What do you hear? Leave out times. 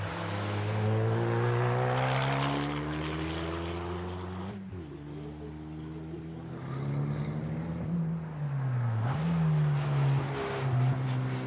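Dallara Stradale's turbocharged four-cylinder engine at full throttle on a race track, its pitch climbing through the gears in several runs with a drop at each shift.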